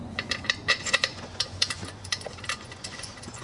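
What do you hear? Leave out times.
Small metal clinks and taps of bolts being handled and set into an aluminium upper intake manifold, many light clicks in quick, irregular succession.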